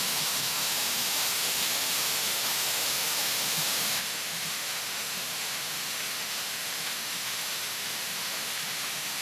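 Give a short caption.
Waterfall pouring into a rock plunge pool.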